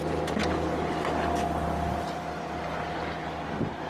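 The rear liftgate of a 2008 Pontiac Vibe being unlatched and raised: a few sharp clicks in the first second or so, a faint steady tone, then a knock near the end. A steady low hum runs underneath.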